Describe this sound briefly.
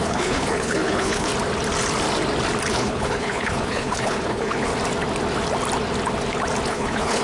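A boat's motor running steadily on the water, a constant hum at several pitches with small clicks and splashes over it.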